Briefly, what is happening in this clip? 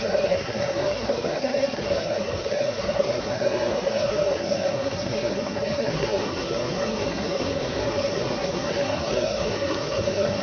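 Jet engines of Frontier Airbus A320-family airliners taxiing close by: a steady loud rumble with a constant droning tone that holds unchanged throughout.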